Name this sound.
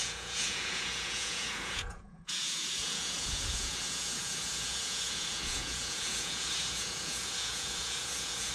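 air hiss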